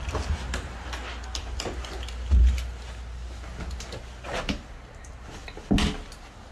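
Thumps and knocks as a person walks through small, bare rooms: a heavy low thump about two seconds in, then two sharper knocks near the end.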